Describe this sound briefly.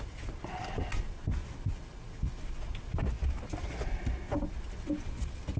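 Exhaust heat wrap being wound tightly around an exhaust pipe held in a vise: the coarse wrap rubbing and scraping over the pipe, with irregular knocks and thumps from the handling.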